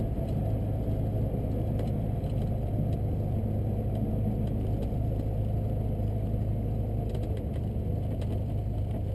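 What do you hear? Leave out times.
Cessna 172's piston engine and propeller running at low power while the plane taxis, heard inside the cabin.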